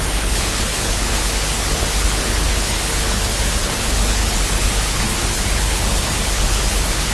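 Steady static hiss, as of a blank video tape or untuned screen, with a faint low hum underneath.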